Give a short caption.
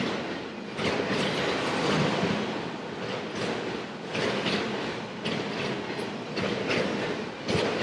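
Freight train of autorack cars rolling past at close range: a steady rumble of wheels on rail with irregular clattering.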